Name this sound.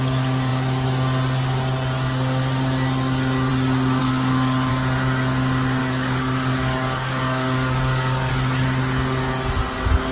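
hum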